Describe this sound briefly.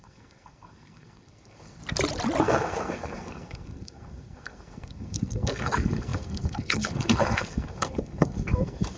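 Kayak paddle strokes and water splashing and rushing along the hull as the kayak runs through a fast tidal current.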